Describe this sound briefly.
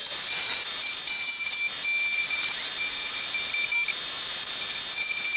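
Vertical milling machine running with a steady high hiss and whine as the drill bit in its spindle works a metal part clamped in the vise.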